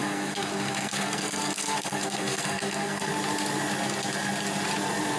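Electric stand mixer running steadily on its lowest speed, beating a stiff flour dough, with a motor hum and scattered light clicks.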